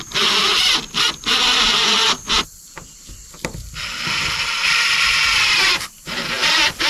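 Insect spray hissing in a series of bursts, some brief and some about two seconds long, each starting and stopping sharply.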